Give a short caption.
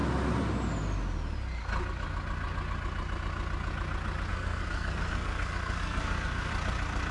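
Crawler dozer's diesel engine running as the machine drives along.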